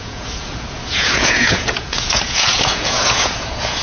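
A picture book being handled and its pages turned: papery rustling with a few crisp flaps and clicks, starting about a second in.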